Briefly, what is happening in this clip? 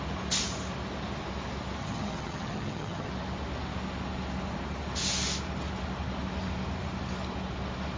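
A city transit bus idling at a stop, a steady engine drone with a low hum.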